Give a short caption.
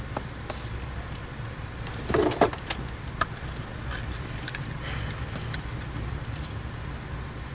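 A car on the move, heard as a steady low rumble.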